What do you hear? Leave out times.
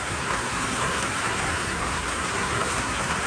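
Heavy rain falling steadily on a wooden deck, lawn and garden pots.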